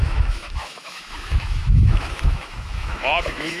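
Wind buffeting the microphone in uneven low gusts, loudest about two seconds in, with a short distant voice near the end.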